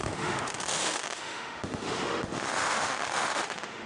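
Three-shot firework mortar tube going off, its effects a crackling fire pot and a crackling bouquet: a sudden bang about a fifth of a second in, then dense crackling, two sharp reports around two seconds in, and a second spell of dense crackling that dies down near the end.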